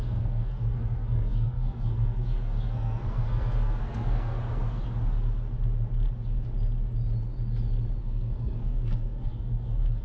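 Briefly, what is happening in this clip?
Steady low rumble of wind buffeting and road vibration on a bicycle-mounted action camera while riding along a street.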